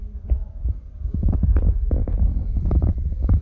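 Low rumble with irregular soft knocks and thumps: handling noise from a hand-held phone.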